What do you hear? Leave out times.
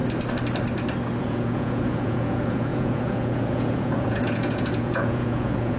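Ratchet wrench clicking in three quick runs while tightening a stud diode into the welder's rectifier plate.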